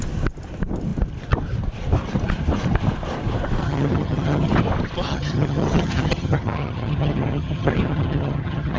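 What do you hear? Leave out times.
Wind rumbling on a GoPro's microphone mounted on a BMX bike riding along a street with car traffic.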